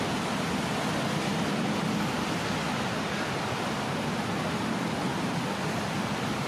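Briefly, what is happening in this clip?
Boeing 757-232 jet airliner's Pratt & Whitney PW2037 turbofans at takeoff thrust.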